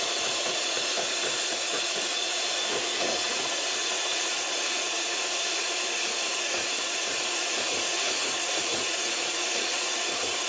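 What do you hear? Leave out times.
De'Longhi Jolly electric hand mixer running at a steady speed, a constant whine, its beaters whisking eggs and sugar in a bowl.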